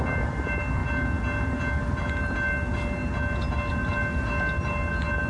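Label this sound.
train horn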